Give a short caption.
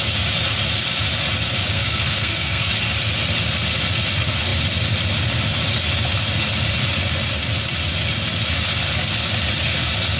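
Pork spareribs sizzling steadily as they fry in caramelised sugar in a wok, with metal tongs now and then scraping and tapping as the pieces are turned.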